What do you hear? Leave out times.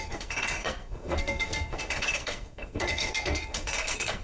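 Pre-1910 Frick sawmill carriage travelling along its wooden track, drawn by a cable wound on a drum: a continuous fast clatter and rattle of iron parts, with a high metallic ringing that comes and goes.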